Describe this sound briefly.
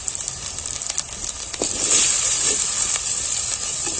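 Onion, tomato and spice masala sizzling in hot oil in an earthen clay pot, a steady hiss with small crackles.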